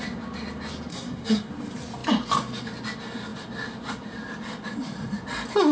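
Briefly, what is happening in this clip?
A man's short, breathy huffs and pants.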